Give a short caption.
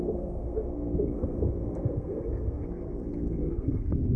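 Muffled underwater sound of a swimming pool, heard through an action camera's waterproof housing: a steady low rumble with a faint hum and scattered clicks.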